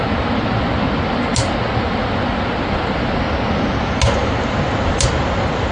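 Wood burning in a tent's wood stove: three sharp pops over a steady hiss.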